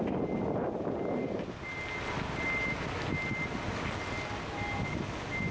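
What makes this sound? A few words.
reversing beeper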